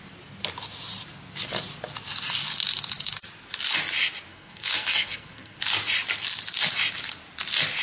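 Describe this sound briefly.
Kitchen knife slicing a spring onion on a wooden cutting board.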